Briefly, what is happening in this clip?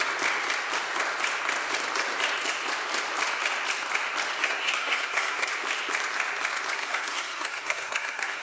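Audience applauding.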